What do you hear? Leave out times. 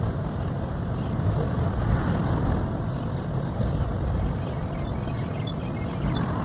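Outdoor ambience.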